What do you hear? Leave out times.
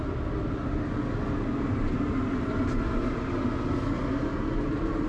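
Steady, even mechanical hum of a fan or blower motor running, with a few faint clicks.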